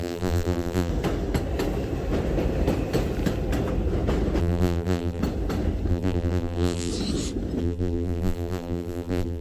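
Elevated subway train running on the overhead tracks: a steady rumble with a rapid run of clacks from the wheels over the rail joints, and a short hiss about six and a half seconds in.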